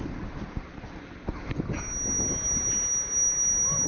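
Wind buffeting the microphone on the grain bin roof, with a few knocks of footsteps on the metal roof steps. A steady high-pitched whistle sets in about halfway through.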